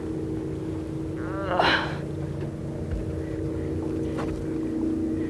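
Boat's outboard motor running steadily with a low hum. A short cry breaks in about one and a half seconds in, and a sharp knock sounds just before the end.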